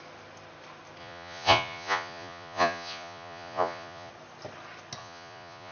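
Wooden spoon stirring thick tomato sauce in a stainless steel pot. It knocks sharply against the pot four times from about one and a half seconds in, then gives a couple of lighter taps.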